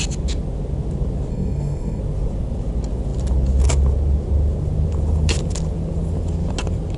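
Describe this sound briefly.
Small cloth hand flags on thin plastic sticks being handled and pulled apart: scattered light clicks and rustles as the sticks knock together and the cloth shifts.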